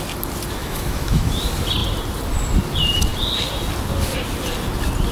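Small birds chirping outdoors: a few short high calls about two and three seconds in, over a steady low rumble, with a couple of soft low knocks as the carp is handled in the landing net.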